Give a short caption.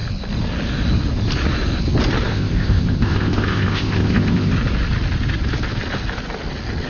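Mountain bike descending a dirt trail: wind noise on the microphone and tyres rolling over the dirt, with scattered clicks and knocks from the bike over bumps.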